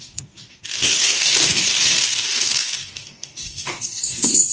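Clear plastic wrapping crinkling for about two seconds as food is pulled out from under it.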